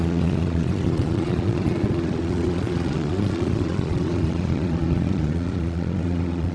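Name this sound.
motorcycle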